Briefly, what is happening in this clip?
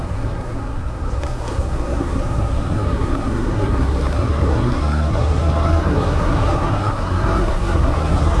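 Motorcycle engine, the Yamaha Fazer 250 single, running on the road with heavy wind noise on a helmet-mounted camera.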